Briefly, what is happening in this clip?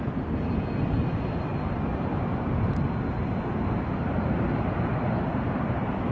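Boeing 737-800 airliner's CFM56-7B turbofan engines on final approach, a steady jet roar that grows slowly louder as the aircraft comes closer.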